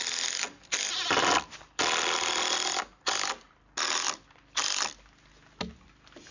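Makita cordless impact driver driving screws into a timber ledger board in six bursts: three long runs, then three short ones as the screws seat. A single knock follows about five and a half seconds in.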